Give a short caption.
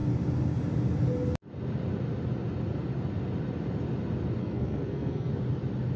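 Steady cabin noise of an Airbus A320-family jet airliner in cruise, heard from a window seat: the drone of the turbofan engines and rushing air, with a low steady hum.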